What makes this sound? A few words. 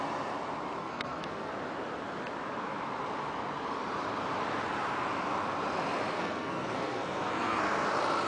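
traffic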